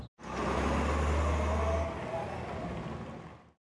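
A motor vehicle running, with a deep steady hum that drops away about halfway through. The sound starts and stops abruptly between brief silences.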